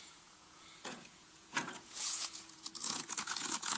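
Opening a small wooden hive by hand: wooden slats knock and the clear plastic foil over the frames crinkles as it is lifted back, with a run of light clicks and rustles near the end. A faint steady hum runs through the middle.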